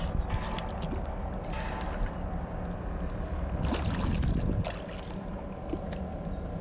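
Spinning reel being cranked as a hooked sheepshead is fought to the boat. The fish splashes at the surface about four seconds in, the loudest sound.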